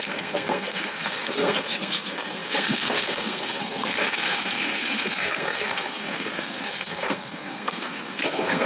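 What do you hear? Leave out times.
Paneer kofta balls deep-frying in mustard oil in a small pan: the oil sizzling around them, with scattered sharp clicks of a steel ladle against the pan as the balls are scooped out.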